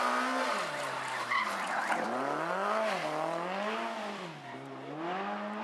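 Rally car engine revving hard as it powers through a corner and away. The engine note climbs and drops sharply several times as it changes gear, over a hiss of tyre and road noise.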